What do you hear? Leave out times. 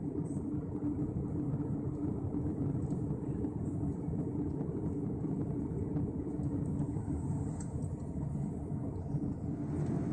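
Airbus A320 cabin noise during descent: a steady rumble of engines and airflow, heard inside the cabin.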